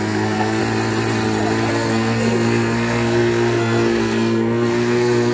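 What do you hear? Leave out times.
A home-built model aeroplane's nose-mounted motor spinning its propeller on the ground, a steady engine-like hum whose pitch creeps slowly upward.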